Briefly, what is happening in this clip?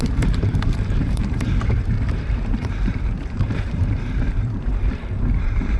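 Wind rumbling over the microphone during a mountain bike ride.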